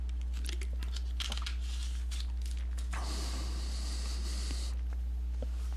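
A steady low electrical hum under a few faint clicks, then a soft rustling noise lasting nearly two seconds.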